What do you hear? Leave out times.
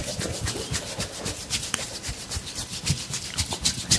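Hands rubbing and scratching briskly through hair and over the scalp in a head massage.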